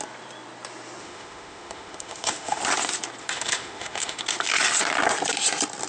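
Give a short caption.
Paper instruction booklets being handled and their pages turned.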